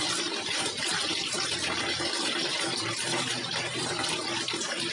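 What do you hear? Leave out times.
Steady stream of cooking oil running from a centrifugal oil filter, an even rushing hiss like a tap running, with a faint machine hum underneath.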